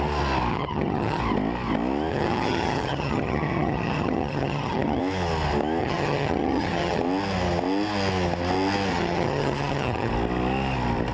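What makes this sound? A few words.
motorcycle engine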